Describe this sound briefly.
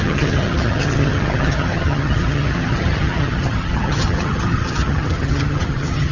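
Beachfront street ambience: a steady low rumble of road traffic going by, with no speech.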